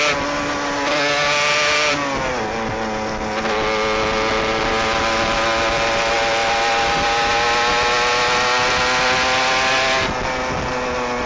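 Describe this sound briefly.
Derbi GPR 125 motorcycle engine heard onboard under hard riding.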